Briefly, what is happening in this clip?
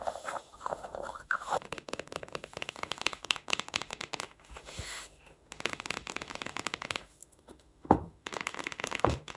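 Close-miked ASMR handling sounds, crisp scratching and crunching.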